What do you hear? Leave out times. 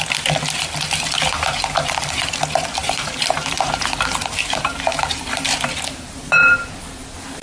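Silicone-coated whisk beating eggs, sugar and salt in a glass mixing bowl: a continuous fast clicking of the wires against the glass, with the liquid sloshing.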